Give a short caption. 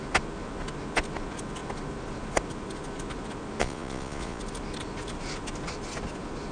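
Punch needle threaded with yarn being punched repeatedly through the fabric.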